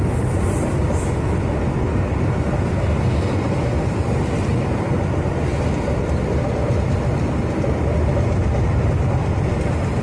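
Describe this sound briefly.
Passenger train running, heard from inside the carriage: a steady rumble of wheels on rail.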